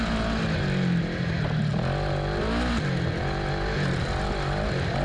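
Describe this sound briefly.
Kawasaki Ninja 650 parallel-twin motorcycle engine powering an off-road go-kart, running under load with the revs rising and falling again and again.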